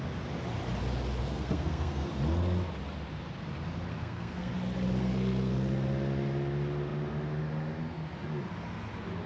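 Street traffic: a steady rumble of passing cars, with one vehicle's engine growing loud and passing by over a few seconds in the middle. The sound cuts off suddenly near the end.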